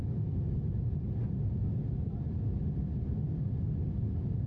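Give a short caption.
Steady cabin noise of a Boeing 747-8 airliner shortly after takeoff, heard from a seat over the wing: its GEnx turbofan engines running, a deep even rumble with faint steady tones above it.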